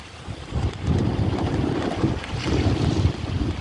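Wind buffeting the microphone in an uneven low rumble that strengthens about a second in, over small waves washing around in shallow sea water.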